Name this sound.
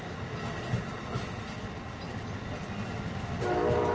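train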